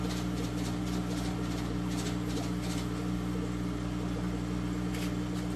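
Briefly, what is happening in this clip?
A steady low electrical hum, like aquarium pumps, with faint scraping and ticking as a Flipper Edge Max magnetic algae cleaner is slid over the acrylic aquarium wall.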